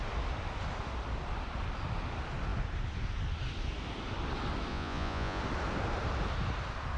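Wind buffeting the microphone with a heavy low rumble, over the steady hiss of ocean surf washing onto the beach; the surf hiss swells about four and a half seconds in.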